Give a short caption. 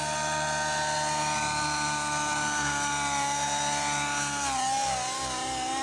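Align T-Rex 700N nitro radio-controlled helicopter in flight: its two-stroke glow engine and rotor run with a steady high whine.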